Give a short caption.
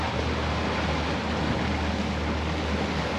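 Steady rush of wind and churning water from a fishing boat under way, with its twin outboard motors running underneath and wind buffeting the microphone into a low rumble.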